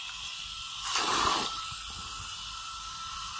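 Water running from a garden hose into a bucket of soapy water, a steady hiss with a louder surge about half a second in.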